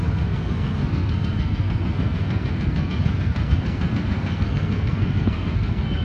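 Diesel engines of mobile cranes running steadily during a heavy lift, a dense low rumble. Faint, short, high-pitched tones come through now and then.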